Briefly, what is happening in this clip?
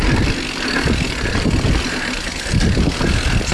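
Marin Mount Vision 8 full-suspension mountain bike rolling fast down a dirt trail: a surging low rumble of wind on the microphone and tyres, with sharp clicks and rattles from the bike as it goes over bumps.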